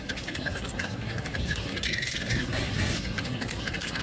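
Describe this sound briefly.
Baby budgerigar chicks making rapid, raspy, repeated calls while being held and handled.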